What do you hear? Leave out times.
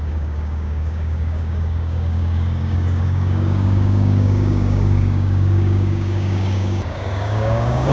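Ferrari supercars, a 488 Pista and a 599 GTO, rolling past at low speed with a deep, steady engine drone.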